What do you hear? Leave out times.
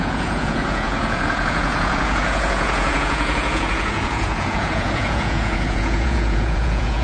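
Diesel dump truck engine running under throttle as the truck passes close by.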